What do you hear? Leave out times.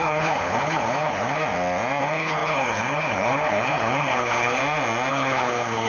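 Two-stroke chainsaw running at high speed, cutting through the trunk of a fallen tree, its engine pitch wavering as it works.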